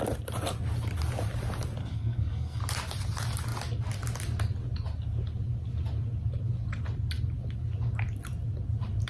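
Close-up mouth sounds of someone chewing a soft, chewy mango mochi, with small wet clicks and smacks over a steady low hum. Over roughly the first half there is also a rustle and crinkle of plastic snack wrappers being handled.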